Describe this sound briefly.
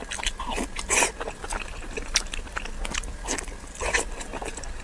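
Close-miked biting and chewing of braised pork belly: a dense, steady run of short mouth clicks and smacks, over a faint low hum.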